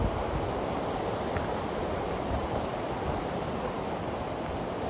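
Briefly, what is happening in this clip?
Barnes Creek, a rain-fed mountain creek, rushing below the trail: a steady, even wash of running water.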